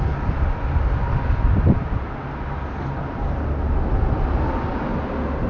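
Steady low rumble of wind buffeting the microphone over the hiss of flowing river water, with a single short knock about one and a half seconds in.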